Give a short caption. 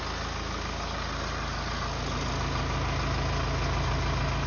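Hino Dutro truck's diesel engine revved up and held.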